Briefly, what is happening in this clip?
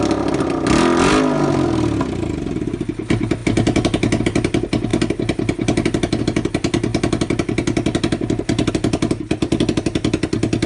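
Kawasaki EX500 (Ninja 500R) parallel-twin engine idling steadily as it warms up on its first start after the carburettors were reinstalled.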